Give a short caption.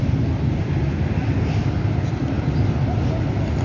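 Steady low outdoor rumble.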